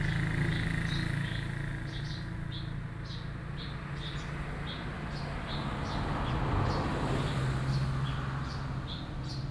旭海路62號, Pingtung County - Bird and Traffic sound
In front of the small temple, birds sound, Traffic sound
Pingtung County, Taiwan, 2 April, 12:16